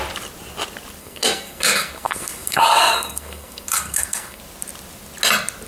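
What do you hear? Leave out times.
Crisp panipuri shells cracking as they are broken open by fingers and crunched, with chewing between.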